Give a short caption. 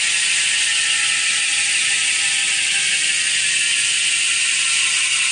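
Road bike's rear wheel spinning freely in a work stand, the freewheeling hub giving a fast, steady ratcheting buzz with a whir. The pitch sinks slowly as the wheel coasts down.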